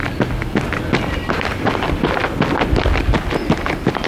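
Running footsteps on a gravel path, a steady stride of close to three footfalls a second.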